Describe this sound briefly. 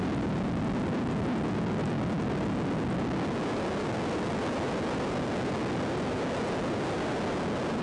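Helicopter in flight.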